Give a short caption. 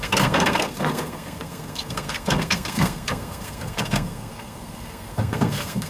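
Dry hay and grass rustling and crackling in a rabbit hutch as rabbits move and feed in it, in several short spells.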